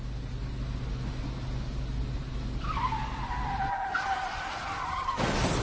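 A motor vehicle running with a steady low hum. About three seconds in comes a high skidding screech that slides down in pitch, and near the end a loud burst of noise.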